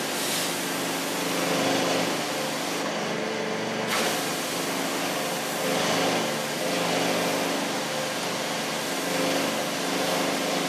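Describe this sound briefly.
Pressure washer running steadily.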